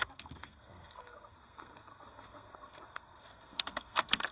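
Hens clucking quietly, with a cluster of sharp clicks and knocks at the start and another about four seconds in as the wooden coop is handled.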